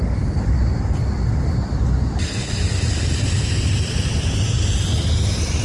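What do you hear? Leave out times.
Outdoor ambience on a walk: a steady low rumble.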